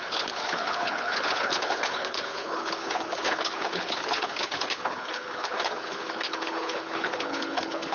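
Wind buffeting a phone's microphone and water rushing past a sailboat's hull under way, heard as a dense crackling noise throughout. A few faint steady tones hold underneath and shift pitch every few seconds.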